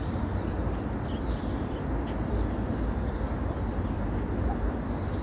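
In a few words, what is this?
cricket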